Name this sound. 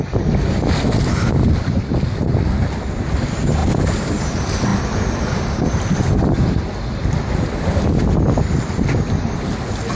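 wind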